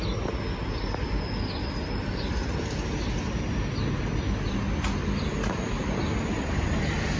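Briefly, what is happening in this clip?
Outdoor ambience.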